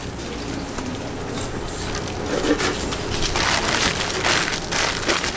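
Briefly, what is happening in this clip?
Clear plastic bag crinkling and crackling as sticky hotteok dough is scooped and worked inside it, with soft squelches of the dough.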